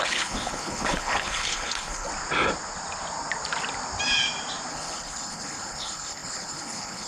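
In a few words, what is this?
fish splashing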